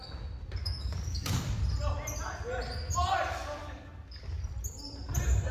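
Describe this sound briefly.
Volleyball rally in a large echoing gym: repeated sharp slaps of the ball being hit and bouncing on the hardwood court, among players' shouts and calls.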